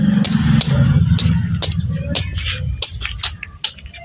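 Freshwater snail shells being crushed with the end of a bottle on a brick floor: a string of sharp cracks, two or three a second, coming faster near the end.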